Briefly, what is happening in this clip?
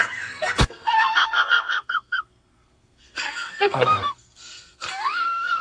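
A domestic cat yowling in drawn-out, wavering cries.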